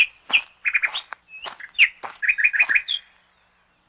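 Bird chirping: a quick string of short, high chirps, some in fast runs of three or four, for about three seconds, then it stops.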